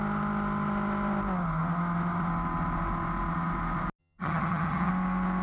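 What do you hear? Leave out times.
Motorcycle engine running at a steady cruise, its pitch easing down and rising again several times as the throttle changes.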